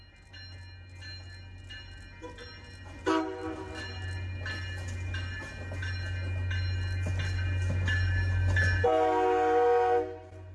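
Grade-crossing warning bell ringing in a steady rhythm, about one and a half dings a second, while an MBTA commuter rail train approaches and passes with a rumble that builds. The train's horn sounds briefly about two and a half seconds in, and again, louder, for about a second near eight and a half seconds in.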